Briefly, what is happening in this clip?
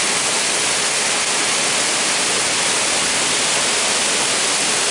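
Waterfall pouring into a rock pool: a loud, steady rush of falling water.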